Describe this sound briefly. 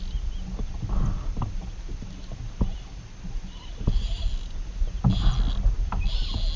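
Irregular knocks and clunks on a plastic kayak hull, with short splashy hisses of water, while a hooked fish is fought on a bent rod. A low wind rumble on the microphone runs underneath.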